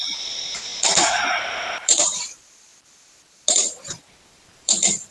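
Computer mouse clicking: five quick pairs of clicks spread over a few seconds, with a faint steady hiss and high tone for about two seconds near the start.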